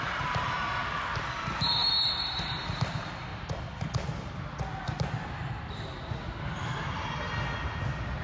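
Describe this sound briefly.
Indoor volleyball gym din: balls thud on the court floor, and players and spectators talk.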